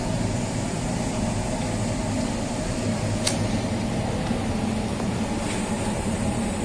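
Steady hum and hiss of bakery machinery running, with one sharp click about three and a half seconds in.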